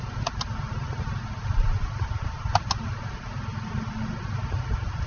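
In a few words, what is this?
computer mouse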